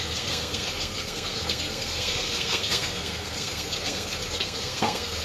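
Chicken kebabs deep-frying in hot oil in a kadhai: a steady sizzle with fine crackling.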